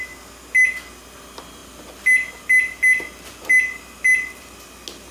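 Panasonic inverter microwave oven's keypad beeping as its buttons are pressed to set it heating: eight short, high beeps at uneven spacing.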